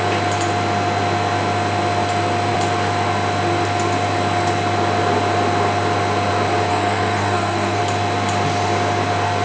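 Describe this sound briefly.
Steady electrical hum with a constant mid-pitched tone and faint high-pitched whine, unchanging throughout.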